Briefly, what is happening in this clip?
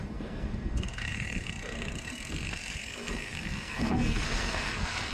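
Mountain bike rolling along a dirt forest trail, with tyre rumble and wind buffeting the microphone.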